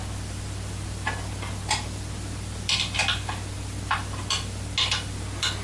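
Irregular short clicks and taps of a hand tool tightening the bottle-cage bolts that hold an e-bike battery mounting plate to a bicycle frame, over a steady low hum.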